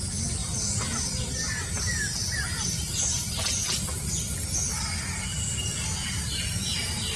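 Small wild birds calling in the background: many short chirps and quick high downward-sweeping notes, over a steady low rumble.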